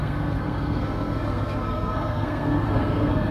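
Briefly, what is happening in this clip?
Electric regional train standing at the platform, its onboard equipment giving a steady hum with a few held tones.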